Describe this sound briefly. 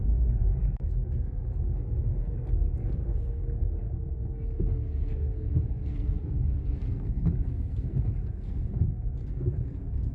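Car driving at low speed, heard from inside the cabin: a steady low rumble of engine and tyres, with a faint engine hum that drifts slowly up and down in pitch.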